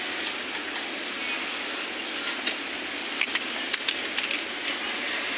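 Industrial sewing machine's motor running steadily without stitching, with a cluster of sharp clicks and taps from handling the fabric and machine about two and a half to four and a half seconds in.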